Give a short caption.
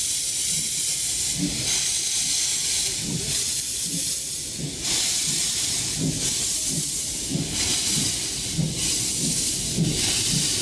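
Queensland Railways BB18¼ class steam locomotive 1079 moving off.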